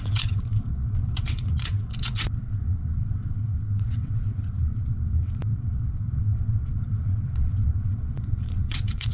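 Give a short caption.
Clicks and snaps of a wire crimping tool cutting, stripping and crimping butt connectors onto harness wires, over a steady low rumble.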